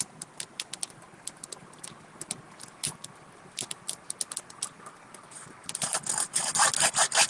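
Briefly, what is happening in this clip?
Hand saw cutting through wood in four bouts of fast, even strokes, with pauses between the bouts.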